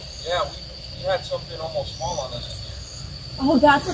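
Night insects trilling in one steady high tone, with faint hushed voices.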